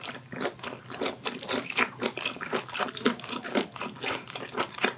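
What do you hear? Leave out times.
A person chewing blanched octopus close to the microphone: rapid, continuous chewing made of many small irregular clicks.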